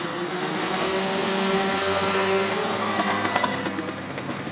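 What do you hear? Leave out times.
High-revving racing engines passing one after another, their pitch rising and falling as each speeds up and goes by.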